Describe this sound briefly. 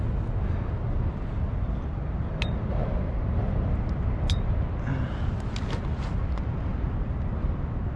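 A steady low outdoor rumble.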